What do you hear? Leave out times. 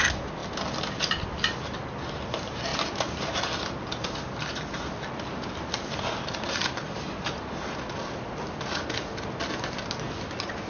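Kitchen scissors cutting open an aluminium foil parcel.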